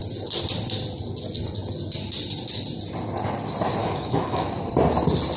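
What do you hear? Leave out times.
A cat scrambling and climbing after a feather wand toy.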